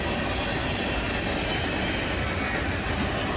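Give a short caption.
Freight cars of a mixed manifest train, covered hoppers and centerbeam flatcars among them, rolling past at speed: a steady noise of steel wheels on the rails.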